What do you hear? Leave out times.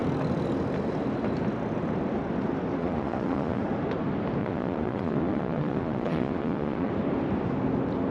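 Steady open-air city ambience.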